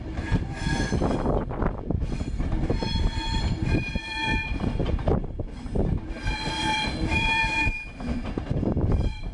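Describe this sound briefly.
Virgin Pendolino passenger train rolling slowly past.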